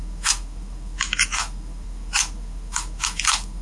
Cable Connection
Plugging in a cable.